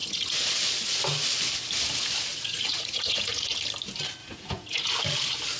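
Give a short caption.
Kitchen tap water running into a plastic bowl in a stainless steel sink as pork ribs are rinsed by hand.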